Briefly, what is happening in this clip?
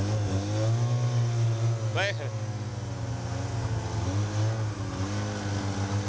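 Snowmobile engines running at speed.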